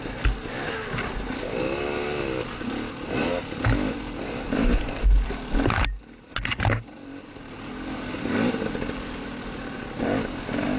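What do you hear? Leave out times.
Off-road dirt bike engine running under constant throttle changes, the revs rising and falling as it rides a rough woods trail. Sharp knocks from the bike hitting bumps and obstacles come several times.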